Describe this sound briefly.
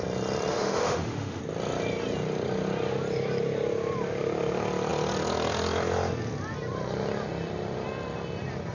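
Roadside street noise: passing vehicles and horns, with voices in the background.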